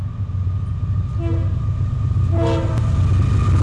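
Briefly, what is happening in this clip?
Air horn of an approaching CSX freight train's lead locomotive sounding about four short blasts.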